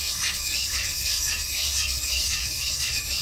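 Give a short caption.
Metal vise jaw rubbed back and forth by hand on an abrasive sheet on a flat board: a steady, rhythmic scraping of metal on grit as the jaw face is lapped flat.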